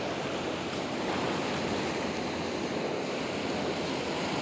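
Churning surf washing up the beach: a steady, even rush of breaking waves and foam.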